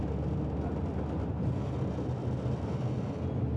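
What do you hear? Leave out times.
Interior of a KiHa 32 diesel railcar running along the line: a steady low diesel engine hum under rolling wheel and track noise.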